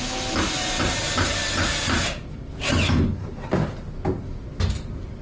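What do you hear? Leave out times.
Handling and fitting the wooden parts of a plywood platform.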